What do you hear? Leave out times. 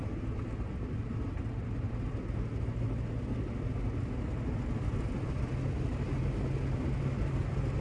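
Mazda MX-5 NB's four-cylinder engine and tyre noise heard from inside the cabin while driving.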